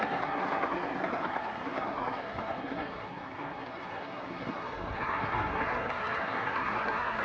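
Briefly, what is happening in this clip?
Gauge 3 live-steam model of an LMS Duchess locomotive, 'City of London', running with a train of coaches on garden railway track.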